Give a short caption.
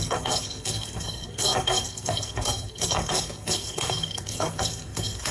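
Metal slotted spoon stirring nuts and seeds in a dry pan: rapid scraping and clinking of the spoon on the pan, with the nuts rattling as they are tossed. It comes in three long spells of stirring with short pauses between.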